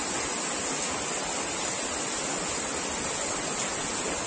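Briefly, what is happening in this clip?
A few short hand-rubbing strokes on an aluminium engine cover.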